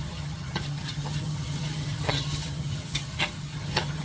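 Noodles stir-fried in a large shallow wok, sizzling lightly, with irregular sharp clicks and scrapes of the utensil against the metal pan. A steady low rumble runs underneath.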